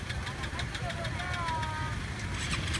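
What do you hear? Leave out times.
Motorbike traffic: many scooter engines running close by, with a steady low engine and road rumble.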